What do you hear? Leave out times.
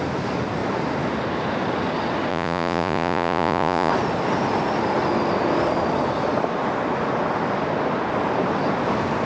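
A car driving along a city street: steady tyre and road noise with the car's engine, in traffic.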